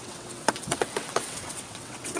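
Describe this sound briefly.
Wood campfire crackling.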